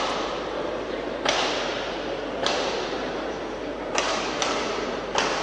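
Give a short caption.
Badminton rackets striking a shuttlecock back and forth in a long rally.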